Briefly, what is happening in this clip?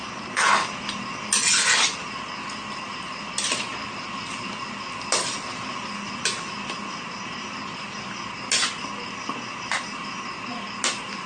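Metal spatula knocking and scraping against a metal wok while stirring bottle gourd and pork in broth.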